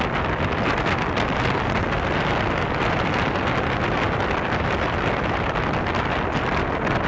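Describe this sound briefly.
Steady, even rushing noise of wind on the microphone, with no bursts or bangs standing out.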